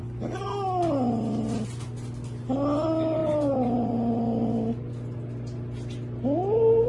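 Tabby cat yowling with a piece of shrimp held in its mouth: three long, drawn-out calls, each rising then falling in pitch, over a steady low hum.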